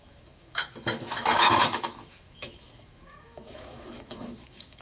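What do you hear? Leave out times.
Kitchenware clattering.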